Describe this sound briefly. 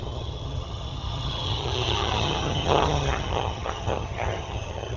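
Align T-Rex 760X electric RC helicopter flying at low head speed, its rotor and motor whine rising and falling in pitch as it moves about the sky. Wind buffets the microphone throughout as a low rumble.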